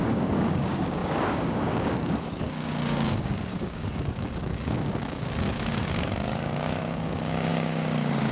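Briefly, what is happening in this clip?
Long-shaft mud motor on a jon boat running across shallow mud, its engine pitch rising and falling again and again as the throttle changes, over a steady rush of churned water and mud.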